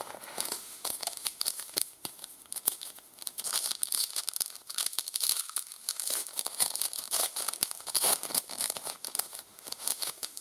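Trading card pack wrapper being torn open and crinkled by hand: a dense, continuous run of crackles and rustles.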